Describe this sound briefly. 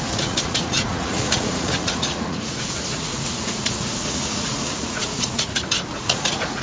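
Stir-frying in a wok: a metal spatula clacks against the wok in irregular runs of sharp knocks over a steady hiss.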